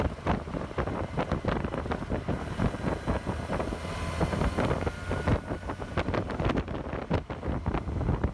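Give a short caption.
Heavy wind buffeting on the microphone of a moving motorcycle, over the steady low drone of the Kawasaki Versys 1000's inline-four engine at cruising speed.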